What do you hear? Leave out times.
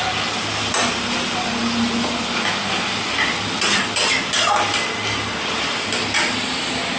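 Sliced onions sizzling in butter in a steel kadai, stirred with a utensil that scrapes and clinks against the pan.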